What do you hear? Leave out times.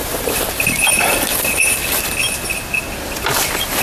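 Footsteps rustling and crunching through ivy and bramble undergrowth.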